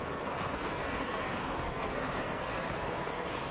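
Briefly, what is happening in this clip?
Car driving on a wet road: a steady rush of tyre and wind noise.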